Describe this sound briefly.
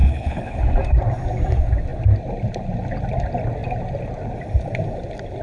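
Underwater sound heard through a GoPro's waterproof housing: a steady muffled water hiss with scattered low thumps and knocks.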